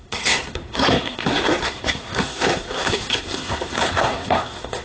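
Cardboard box being opened and its packaging handled: a string of irregular clicks, scrapes and rustles.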